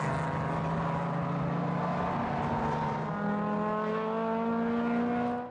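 Historic race car engines running at full throttle on the track, one engine's note climbing slowly in pitch as the car accelerates. The sound cuts off abruptly near the end.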